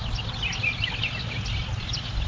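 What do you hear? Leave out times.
Several small birds chirping and singing over a steady low rumble of wind on the microphone.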